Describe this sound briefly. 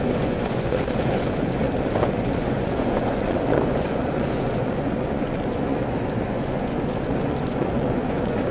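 Car road and engine noise heard from inside the cabin while driving, steady for most of the time.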